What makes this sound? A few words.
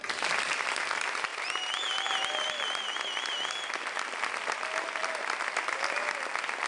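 audience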